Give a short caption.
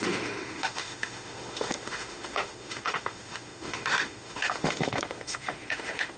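Scattered light clicks, taps and rustles of a plastic liftgate trim panel being handled and fitted back into place.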